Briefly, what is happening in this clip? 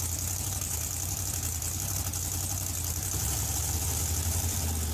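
Monster truck's supercharged V8 running at a steady idle just after starting.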